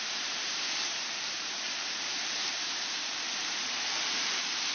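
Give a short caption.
Water jets spraying from the nozzles of a railway bogie and wheelset washer inside its enclosed wash cabinet: a steady hissing rush of spray.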